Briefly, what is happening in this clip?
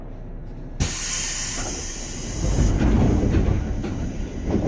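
Seibu 2000 series electric train standing quiet.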